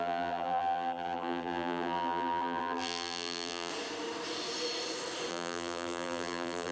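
Seoul subway train pulling out of the station, its traction motors whining in a pitch that rises as it speeds up, over a steady rumble of wheels on track. About two and a half seconds in, a high-pitched wheel screech suddenly joins.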